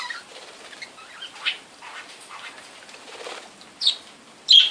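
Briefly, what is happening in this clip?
Budgerigars chirping and fluttering their wings as they feed from a hand.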